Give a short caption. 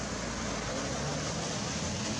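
A motor vehicle's engine running close by.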